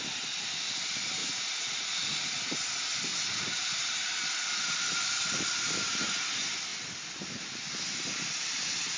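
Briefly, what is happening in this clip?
NSW P-class (32 class) steam locomotive 3237 letting off a loud, steady hiss of steam from its open cylinder drain cocks as it starts slowly away, with irregular low beats underneath.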